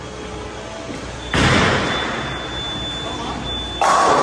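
Bowling ball crashing into the pins about one and a half seconds in, the clatter dying away over a couple of seconds, followed near the end by a second loud crash.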